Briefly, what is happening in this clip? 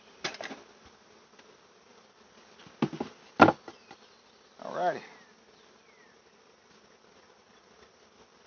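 Honeybees buzzing around an open hive.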